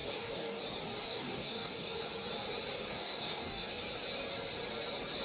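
High-speed straight line wire drawing machine running: a steady mechanical drone with a constant high-pitched whine over it.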